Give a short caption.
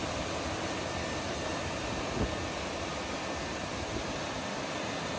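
WashTec EasyWash rollover car wash on its drying pass.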